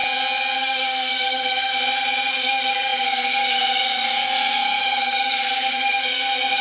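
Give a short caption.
Small quadcopter's brushless motors and 3.5-inch propellers whining steadily in flight, picked up by an on-board camera mic: a loud hum made of several even pitches over a hiss.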